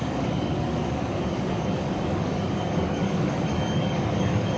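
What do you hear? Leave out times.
Loud, steady machinery noise aboard a tuna longline fishing vessel.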